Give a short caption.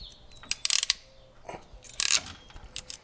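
Hand ratcheting crimping tool clicking as it crimps an insulated ring terminal onto a wire, several irregular clicks and short rasps.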